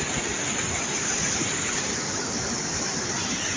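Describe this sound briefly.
Brown floodwater pouring over the lip of a small overflowing dam spillway and splashing into foaming water below: a steady rushing of falling water.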